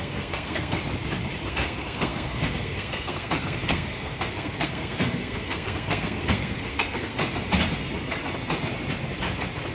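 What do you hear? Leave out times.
Freight train passing, its wagons' wheels clicking over rail joints in a quick, uneven run of clacks over a steady rumble.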